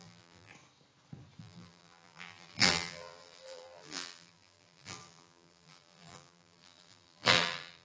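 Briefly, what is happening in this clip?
Workshop handling of a Makita HR2451 rotary hammer's body and side handle on a wooden workbench as the handle is twisted off.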